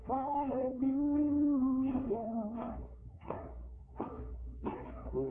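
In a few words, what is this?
singing voice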